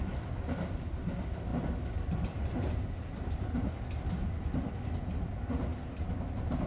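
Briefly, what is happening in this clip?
Tobu 8000-series electric commuter train running between stations, heard from its front cab. A steady low rumble with irregular wheel clicks over the rail and faint steady motor tones.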